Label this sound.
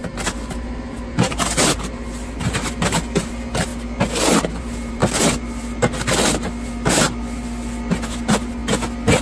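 shovel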